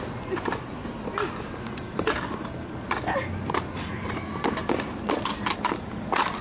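Folding aluminium kick scooters clattering on asphalt: an irregular string of sharp knocks and rattles as the scooters are ridden, dropped and knocked about.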